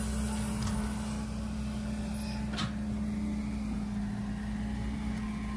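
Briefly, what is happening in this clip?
Caterpillar tracked excavator's diesel engine running steadily as its bucket digs earth and rock.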